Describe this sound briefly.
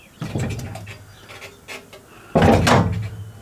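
Curtis aluminum tractor canopy being handled on its ROPS mount.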